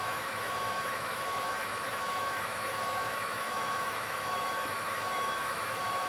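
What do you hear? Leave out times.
Hot air gun running steadily, a rush of blown air with a steady whine, heating freshly painted silver conductive paint on a rubber keypad to drive off the solvent.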